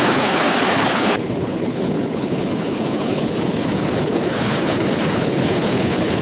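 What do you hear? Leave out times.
Sea surf breaking and washing on a beach, a steady rushing with wind buffeting the microphone.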